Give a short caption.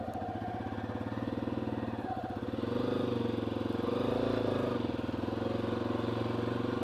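Yamaha XT250's single-cylinder four-stroke engine running as the bike rides off at low speed, with a steady pulsing beat.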